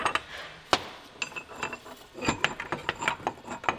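Steel splined shift-collar and gear parts being slid and worked out of the front axle tube housing of a 2015+ Chevrolet Colorado IFS axle, making a series of metallic clinks and short rings, with a sharper knock about a second in.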